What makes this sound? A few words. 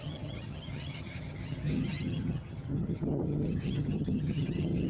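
bird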